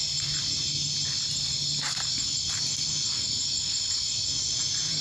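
Steady night chorus of insects trilling, with a faint click about two seconds in.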